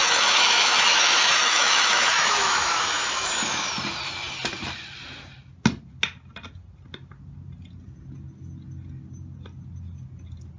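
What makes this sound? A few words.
electric drill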